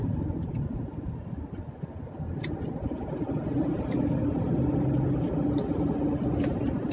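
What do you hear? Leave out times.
Steady engine and road rumble inside a moving car's cabin.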